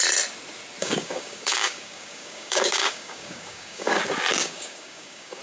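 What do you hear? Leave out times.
LEGO Technic plastic parts clicking and clattering as they are pulled apart, handled and set down on a table.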